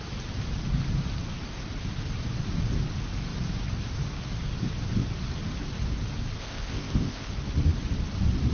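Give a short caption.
Thunderstorm: steady rain hissing throughout, with rolling thunder.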